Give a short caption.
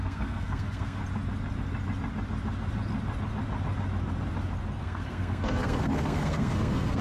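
A machine's engine running steadily.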